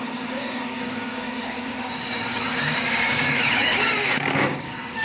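Cordless drill driving a screw into a table's bracket and panel, its motor running steadily and growing louder over about five seconds, ending in a louder burst before it stops.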